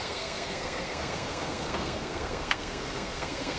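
Narrow-gauge railway carriages rolling past close by: a steady rumble of wheels running on the track, with two sharp clicks in the second half.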